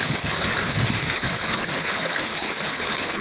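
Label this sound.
fountain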